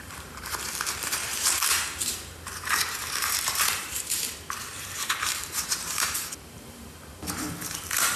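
Crinkling, rustling handling noise in several short, irregular bursts as small purple foam flower decorations are pulled out of a soft rubber bunny toy.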